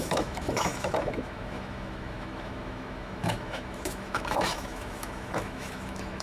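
Scissors making short cuts up the score lines of cardstock: a scattering of separate snips and clicks of the blades, the loudest a little past halfway, with the card being handled in between.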